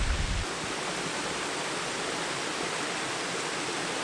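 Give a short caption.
Steady rush of a waterfall, an even hiss of falling water.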